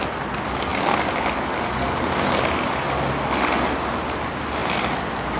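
Steady traffic noise of a city street, heard as an even rumble and hiss.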